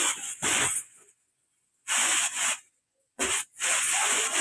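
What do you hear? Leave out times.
Thin plastic carrier bag crinkling and rustling as hands rummage in it and work its top, in irregular bursts with a few brief pauses.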